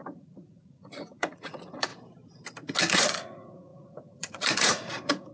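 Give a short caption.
Typewriter mechanism clacking in about five short clusters of sharp clicks, with fainter ticks between them.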